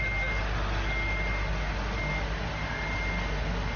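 Steady low machine hum from outdoor machinery, with a faint high beep that comes and goes in short pulses.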